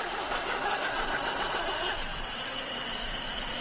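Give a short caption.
Whine of an RC rock crawler's sensored brushless motor and gear drivetrain (Traxxas TRX-4 Sport with a HobbyWing XeRun system), rising and falling in pitch with the throttle as the truck crawls over rocks, over a steady low rumble.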